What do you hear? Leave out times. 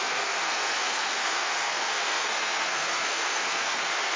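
Steady rushing of a small waterfall, the stream pouring down through a hole in the rock.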